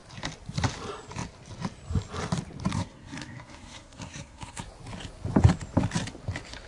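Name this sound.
rooster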